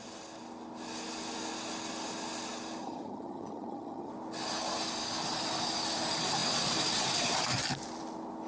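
HO-scale slot car's small electric motor whirring down the drag strip, growing louder as it approaches and cutting off abruptly about seven and a half seconds in as the car shoots off the end of the track into the sand trap. A shorter, quieter burst of similar whirring comes a second or so in.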